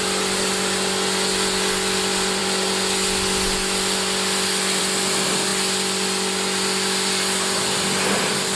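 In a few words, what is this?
motor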